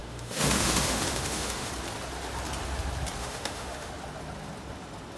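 A flock of feral pigeons taking off all at once about half a second in, flushed by a cat. It is a loud whirring clatter of many wings that trails off over the next few seconds, with a few sharp wing claps.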